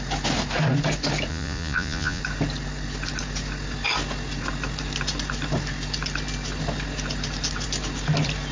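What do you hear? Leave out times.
Sparse small clicks and taps of fresh green beans being cut into short pieces with a small knife over a glass plate.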